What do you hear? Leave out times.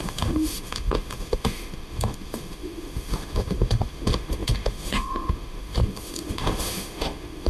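Hands handling a Canon AV-1 35mm film camera and its lens.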